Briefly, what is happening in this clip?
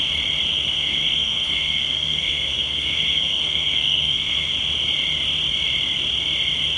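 Chorus of crickets trilling steadily, one continuous high-pitched ring with a faint regular pulse under it.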